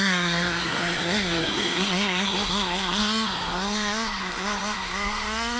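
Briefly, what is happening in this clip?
Nitro RC car's small two-stroke glow engine, fitted with a miniature turbo, firing up and running.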